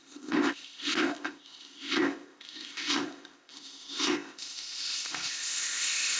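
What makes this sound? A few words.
frying meat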